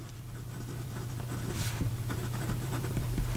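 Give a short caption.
A fine steel fountain-pen nib, held upside down for reverse writing, scratching lightly across paper as a word is written, over a steady low hum.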